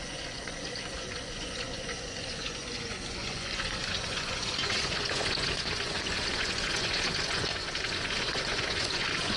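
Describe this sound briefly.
Dried fish frying in hot oil in an aluminium pot: a steady sizzle with scattered clicks and scrapes of a metal spatula against the pot.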